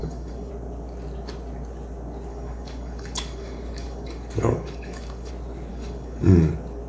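A person chewing a mouthful of turkey sandwich, with small wet mouth clicks over a steady low room hum. There are two brief low vocal sounds, about four and six seconds in.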